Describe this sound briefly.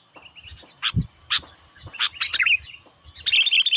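Sooty-headed bulbul (kutilang) singing.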